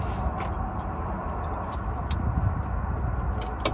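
A steady low rumble throughout, with a quick cluster of sharp clicks near the end from a socket tool being handled against metal around the exhaust oxygen sensor.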